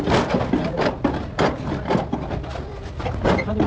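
Thin galvanized steel sheet being unrolled and flexed by hand, giving irregular sharp metallic crackles and taps, a few a second, easing off briefly about two seconds in.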